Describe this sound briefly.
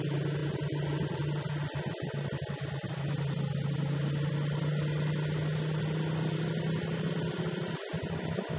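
Motorcycle engine droning steadily under way, with a low hum.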